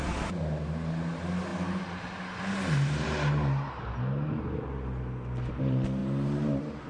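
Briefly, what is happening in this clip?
BMW E93 335i's 3.0-litre turbocharged straight-six running through an aftermarket full exhaust with twin-pipe tips. It is revved in two quick blips, settles into a steady low drone.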